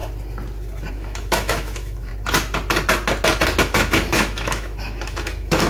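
Fingers flicking a plastic sachet of coconut milk powder to knock the last powder out: a quick run of sharp taps, about five a second, for around two seconds, with a few single taps before and after.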